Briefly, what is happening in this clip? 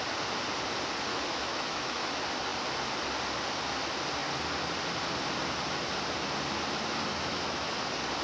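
Waterfall pouring in a wide curtain into a rocky pool.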